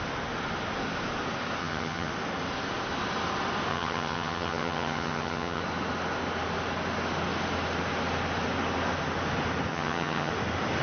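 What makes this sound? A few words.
jet airliner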